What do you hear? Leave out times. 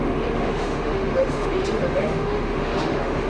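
Interior noise of a Transbus Trident double-decker bus: its diesel engine running with a steady low hum, heard from inside the lower-deck saloon, with passengers' voices murmuring over it.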